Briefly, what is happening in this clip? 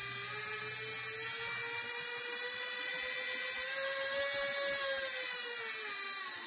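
Twin 30 mm electric ducted fans, driven together on a single throttle channel, spooling up from a low hum to a loud high-pitched whine. The pitch climbs slowly.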